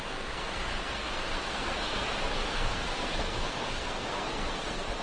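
Ocean surf washing onto the beach, a steady rushing wash that swells about two and a half seconds in, with wind rumbling on the microphone underneath.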